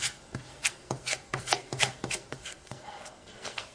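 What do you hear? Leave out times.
Spreader scraping and tapping against sheets of cotton paper as JB Weld epoxy is worked over them: an irregular, rapid run of short scrapes and clicks.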